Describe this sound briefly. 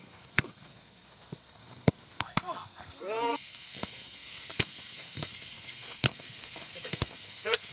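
Soccer balls being kicked and hitting the keeper's gloves and the turf.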